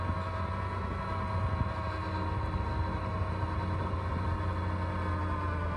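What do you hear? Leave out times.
Tractor engine running steadily under load while driving a 46VX300 rotary spader through very wet, heavy clay soil, a low drone with a steady whine over it. It grows slightly fainter as the rig moves off.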